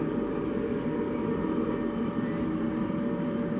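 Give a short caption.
San Diego MTS trolley car 1008, a Siemens-Duewag U2 light rail vehicle, rolling slowly past: a steady rumble of its running gear with a faint, even hum.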